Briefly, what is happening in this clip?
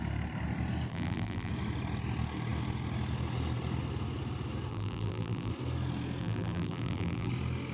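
Diesel tractor engine running steadily while pulling a tillage implement through a flooded paddy field.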